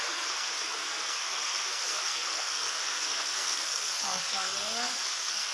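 Heavy rain pouring down with water running off: a loud, steady, even rush.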